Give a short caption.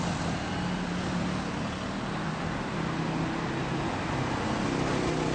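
Slow urban road traffic: car engines and a motorcycle moving at low speed.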